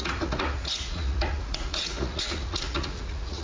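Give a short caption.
Clicking and clattering of hands working plastic wiring connectors and a screwdriver while unbolting and unplugging the stock ignition coil/CDI unit of a Polaris Sportsman ATV, many small knocks and clicks throughout. A low steady drone runs underneath and shifts pitch a few times.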